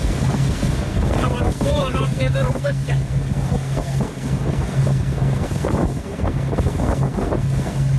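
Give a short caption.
Motor boat under way at speed, its engine a steady low drone, with wind buffeting the microphone and water rushing against the hull.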